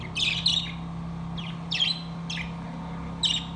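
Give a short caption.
A flock of budgerigars chirping and chattering: many short, high chirps in quick succession that come in busy clusters.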